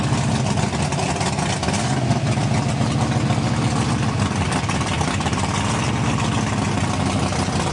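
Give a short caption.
Ford 406 cubic-inch FE V8 of a 1962 Galaxie drag car running loud at a fast idle.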